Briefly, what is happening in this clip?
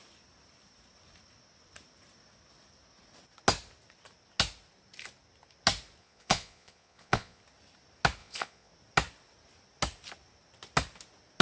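Machete chopping a bamboo stalk.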